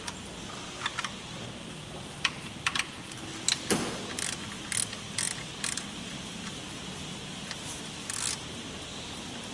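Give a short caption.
Irregular metallic clinks and rattles of hand tools and a steel timing chain being unbolted and worked off the front of a diesel engine.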